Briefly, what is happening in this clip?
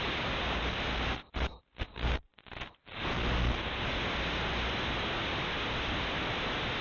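Loud, steady static hiss from the analog FPV video link's audio channel.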